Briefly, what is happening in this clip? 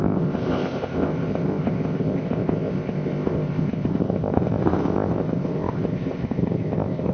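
Steady wind rush on the microphone mixed with the running noise of the road vehicle carrying it, at a constant cruising speed.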